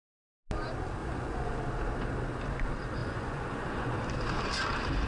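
Silence, then a car's steady road and engine rumble cuts in abruptly about a second in and holds level, with a brief sharp noise near the end.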